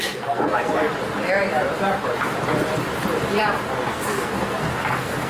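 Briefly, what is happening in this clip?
Indistinct overlapping chatter from several people in a room, over a steady low hum, with a couple of sharp clicks.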